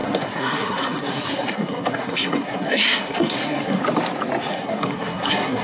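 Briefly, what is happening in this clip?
Water lapping and slapping against a kayak hull on the open ocean, with wind on the microphone: a steady rush broken by irregular short knocks and splashes.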